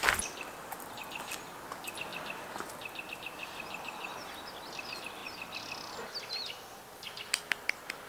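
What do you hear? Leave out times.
Small birds chirping in short repeated calls over a faint, steady outdoor hiss.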